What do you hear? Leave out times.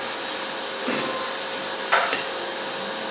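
Raw marinated coot halves being pushed onto metal skewers by hand: a handful of short wet squishes of meat and light clicks of the steel skewers, over a faint steady hum.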